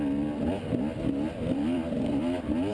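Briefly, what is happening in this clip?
Off-road dirt bike engine revving up and down continuously as it is ridden hard over a rough woodland track, heard close from a camera mounted on the bike.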